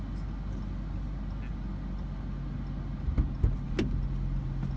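Parked car's engine idling, a steady low hum heard inside the cabin. About three and a half seconds in, a few clicks and a knock as a rear door is unlatched and opened.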